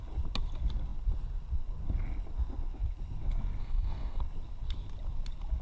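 An inflatable kayak and its paddle brushing and knocking against overhanging willow branches, with a few sharp knocks, over a steady low rumble.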